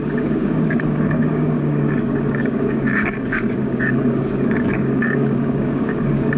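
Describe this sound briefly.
Steady, loud ride noise from a camera mounted on a bicycle rolling along a paved path at about 15 km/h: wind and tyre rumble with a constant low hum, broken by scattered small clicks and rattles from bumps.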